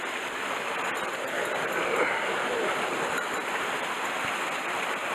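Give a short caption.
Shallow mountain stream running over rocks: a steady rushing of water.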